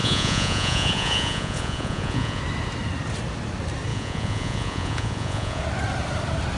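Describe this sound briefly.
Single-cylinder engine of a KTM 250 Adventure motorcycle running steadily while riding, with surrounding road traffic.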